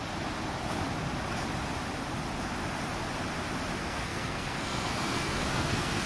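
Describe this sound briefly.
Ocean surf breaking and washing in.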